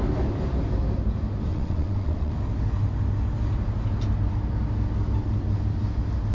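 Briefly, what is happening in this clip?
Cruise boat underway at sea: a steady low drone from its engines.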